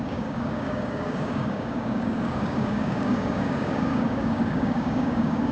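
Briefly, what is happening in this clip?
Trams running on city street track: a steady rolling rumble from wheels on rails.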